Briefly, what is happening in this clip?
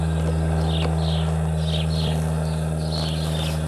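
A puppy biting and pushing an empty plastic water bottle.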